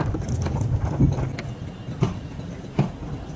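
Sharp knocks on wood, about one every half second to a second at an uneven pace, over a low background rumble.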